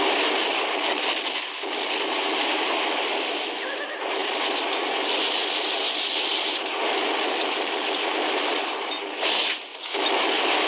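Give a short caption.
Battle-scene din on an old mono film soundtrack: a continuous, harsh wash of gunfire and galloping horses.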